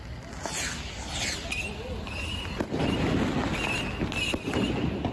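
Fireworks and firecrackers going off close by: two sharp bangs about two and a half and four seconds in, with fainter cracks, a crackling spell between them, and whistles gliding in pitch about half a second in.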